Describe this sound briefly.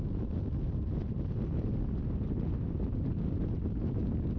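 Wind buffeting the microphone, a loud, steady low rush.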